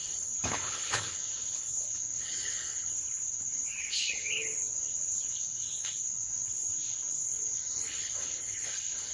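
Insects calling in dense vegetation: a steady high trill with a higher chirp pulsing over it at about one to two a second. A couple of faint crackling steps on dry leaf litter sound about a second in.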